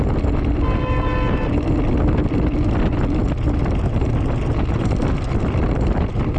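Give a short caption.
Wind buffeting the microphone while riding an electric scooter at speed through street traffic, a steady low rumble throughout.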